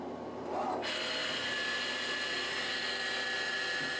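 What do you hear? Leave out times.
Okuma LB-15M CNC lathe running with a steady hum.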